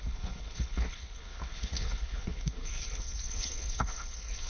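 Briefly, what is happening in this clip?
A climber hauling himself up a rope: irregular clicks and knocks of the rope and climbing gear under his hands, over a heavy rumble of wind and movement on the helmet-mounted microphone.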